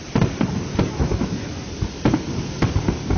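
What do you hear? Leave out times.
Fireworks shells bursting overhead.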